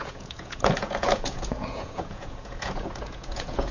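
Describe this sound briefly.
LEGO plastic bricks clicking and knocking as a throttle-lever assembly is pressed and snapped onto a LEGO Technic base: a string of small, irregular plastic clicks.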